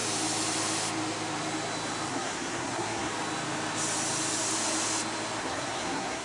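Apollo 7700 HVLP spray gun hissing in two short bursts of about a second each, one at the start and one about three and a half seconds in, as the trigger is pulled for test sprays. Under them the turbine runs at half speed with a steady hum.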